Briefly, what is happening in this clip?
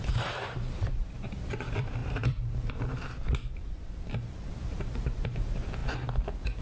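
Hand carving chisel cutting into a dry wooden board: a run of short, irregular scraping and clicking strokes as the blade pares out the scrollwork, over a steady low hum.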